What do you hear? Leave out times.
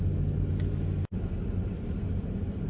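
Car engine and road noise, a steady low drone, as the car labours up a steep, rough mountain road.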